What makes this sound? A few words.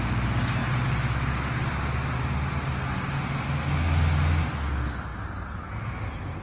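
vehicle engine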